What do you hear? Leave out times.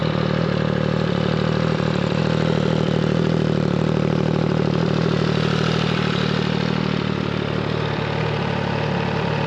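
2014 MV Agusta Rivale 800's inline three-cylinder engine idling steadily in neutral through a QD Exhaust Power-Gun aftermarket exhaust.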